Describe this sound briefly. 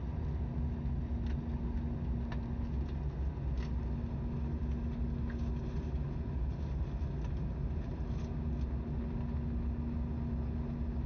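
Steady cabin noise inside a CRJ900 regional jet: airflow and its two rear-mounted GE CF34 turbofans, a deep even rumble with a faint steady whine.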